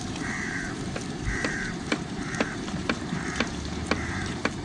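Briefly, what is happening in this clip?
Rings of sel roti (rice-flour batter) frying in hot oil in an iron wok with a steady sizzle.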